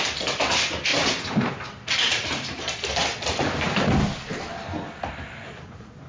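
Samoyed puppy scrabbling and pawing at a blanket on a wooden floor: a busy run of claw scrapes, fabric rustling and soft knocks that thins out over the last couple of seconds.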